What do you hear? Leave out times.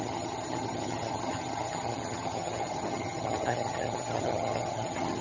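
A century-old shop coffee grinder running steadily, whirring like a sewing machine, with an even mechanical hum.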